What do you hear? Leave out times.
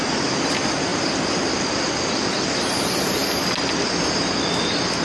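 Steady high-pitched insect chorus, with scattered short bird chirps and a few sharp clicks.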